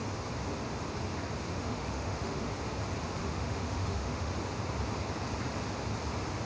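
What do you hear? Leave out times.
Rain pouring down steadily: a constant, even rushing hiss with no break.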